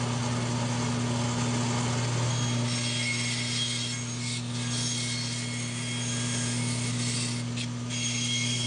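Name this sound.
bandsaw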